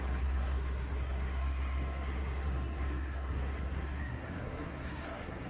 Avenue du Temple, Lausanne, Suisse - ambiance extérieure
rumeur urbaine depuis fenêtre captée par couple Schoeps